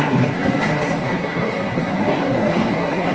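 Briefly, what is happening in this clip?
Running sound of a JR Kyushu 103 series electric train heard from inside its motor car: the traction motors whine and rise in pitch as the train picks up speed, over a steady rumble with wheels clicking over rail joints.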